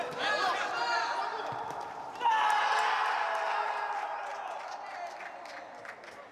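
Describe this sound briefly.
Futsal players shouting on an echoing indoor court, with thuds of the ball being kicked.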